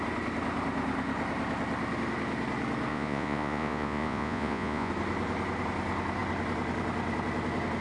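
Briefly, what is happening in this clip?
2012 Yamaha Royal Star Venture S's V4 engine idling steadily through an aftermarket exhaust.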